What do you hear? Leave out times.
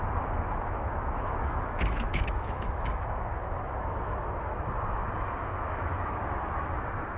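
Mountain bike ridden along a dirt forest trail: a steady rushing noise of the tyres and air over the microphone.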